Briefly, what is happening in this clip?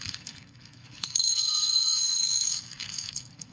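Plastic candy wrapper crinkling and tearing as a Skittles packet is opened by hand.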